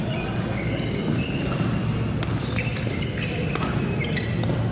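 Badminton rally: a few sharp racket-on-shuttlecock hits, the first about two and a half seconds in, with short high squeaks of court shoes on the floor.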